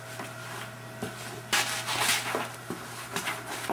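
Handling noise from a handheld camera being moved about: soft irregular knocks and rustles, a little louder about two seconds in, over a low steady hum.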